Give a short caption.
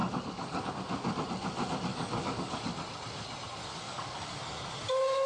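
Double-headed steam train, Caledonian Railway 0-4-4T No.419 leading a BR Standard 4 tank, approaching and passing close by with steady exhaust beats and wheels on the rails.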